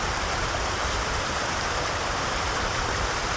Running water, distant hikers
Cours d’eau, randonneurs lointains
Campan, France, 31 December 2017